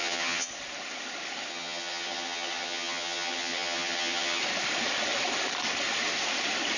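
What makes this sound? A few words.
stream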